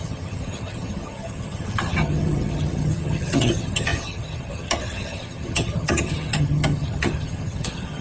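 Chicken feet sizzling in adobo sauce in a frying pan. From about one and a half seconds in, a metal ladle stirs them, knocking and scraping against the pan in a run of sharp clicks.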